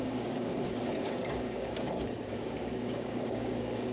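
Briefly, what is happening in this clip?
Hydraulic excavator's diesel engine running steadily under work, with a few knocks as the bucket digs.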